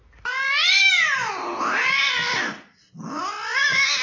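A domestic cat meowing twice in long, drawn-out calls that rise and then fall in pitch. The first call lasts about two seconds, and the second follows after a short gap.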